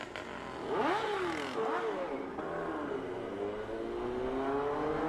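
Kawasaki superbike's inline-four engine accelerating hard from low speed. Its pitch rises and drops twice in quick arcs about a second in as it shifts up, then climbs steadily through the next gear.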